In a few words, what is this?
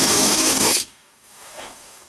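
drill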